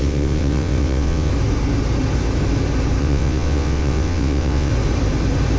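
Lennox G51 gas furnace running with its draft inducer pulling: a steady low rumble.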